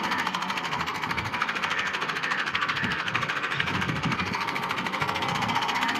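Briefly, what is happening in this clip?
Farm tractor's diesel engine running with a knocking rhythm.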